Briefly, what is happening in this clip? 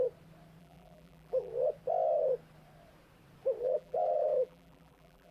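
Spotted dove cooing.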